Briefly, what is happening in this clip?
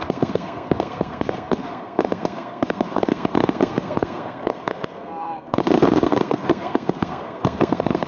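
Daytime fireworks barrage: dense, rapid volleys of bangs from aerial shells bursting overhead.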